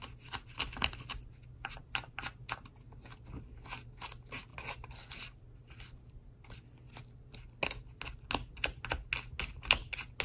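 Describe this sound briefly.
Small plastic spoon scraping and stirring a thick, doughy candy-kit mix in a plastic tray, with the tray handled and tapped: a run of quick, irregular scrapes and clicks.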